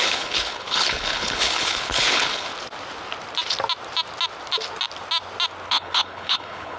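Hand digger scraping and chopping into leafy forest soil, then a Fisher F19 metal detector giving about ten quick, evenly spaced beeps as its coil is passed over the hole: the target is still in the ground.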